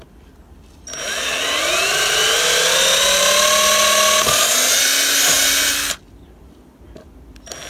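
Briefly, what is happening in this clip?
Hand-held electric drill boring into the deck through the bolt holes of a metal flange.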